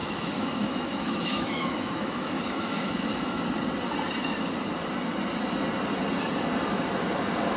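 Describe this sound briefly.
Exo commuter train rolling on the rails.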